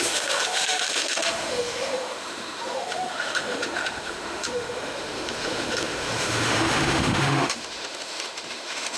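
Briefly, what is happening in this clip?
A dove cooing and small birds chirping, with light clicks and knocks as speaker wire is plugged into the binding posts of the speaker cabinets.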